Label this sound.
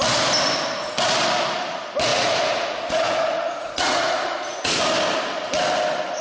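boxing punches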